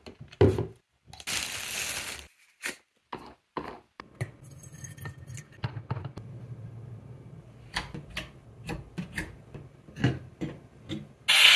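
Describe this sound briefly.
Handheld steam cleaner jetting steam onto a greasy stove.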